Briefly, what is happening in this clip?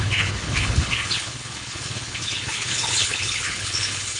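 Small songbirds chirping and calling faintly: many short, high notes come in quick scattered clusters, over a faint low hum.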